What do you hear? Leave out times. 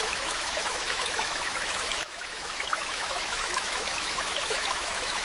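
A stream running steadily, its water making a constant fine babble.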